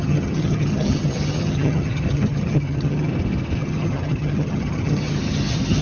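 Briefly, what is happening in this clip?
Wind buffeting the microphone on an open boat, a steady low rumble, with two stretches of higher hiss.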